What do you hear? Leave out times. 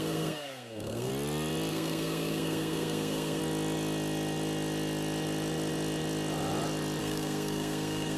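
Mitsubishi TL261 26cc two-stroke brush cutter engine being test-run.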